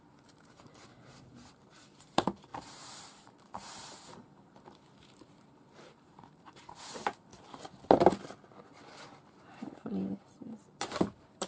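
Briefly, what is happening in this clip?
Sheet of paper rustling and sliding as it is handled and laid down, in a few short bursts, with several sharp taps and knocks on the desk.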